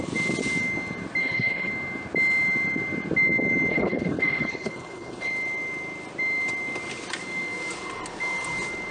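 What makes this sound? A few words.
reversing beeper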